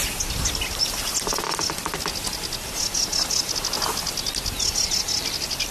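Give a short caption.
Insects chirring in meadow grass.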